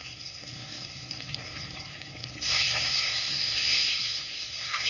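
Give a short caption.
Eggs frying in hot oil with turmeric in a pan, sizzling.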